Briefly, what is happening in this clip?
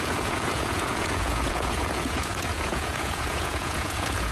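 Steady rain falling on grass and a nylon tent fly, an even hiss of drops.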